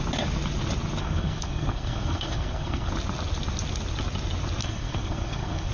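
A pot of rice and vegetables simmering faintly, with scattered small ticks over a low steady rumble. Two sharp clicks come in the first half second.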